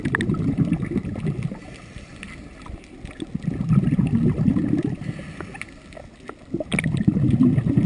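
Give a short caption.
Scuba diver breathing through a regulator underwater.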